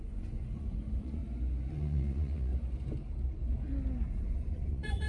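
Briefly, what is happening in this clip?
Car driving along, heard from inside the cabin: a steady low rumble of engine and road.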